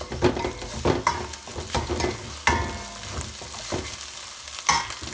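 Onions and green chillies sizzling in hot oil in a stainless steel kadai while a steel spoon scrapes and clinks against the pan as they are stirred, with a few sharper clanks, the loudest about four and a half seconds in.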